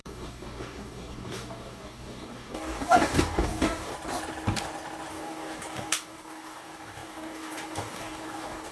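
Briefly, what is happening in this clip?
Kitchen clatter of cooking and eating.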